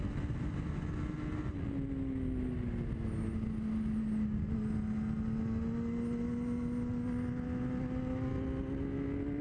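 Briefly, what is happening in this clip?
Kawasaki ZX-10R inline-four sport bike engine running hard at high revs on a race track, heard onboard under heavy wind rush.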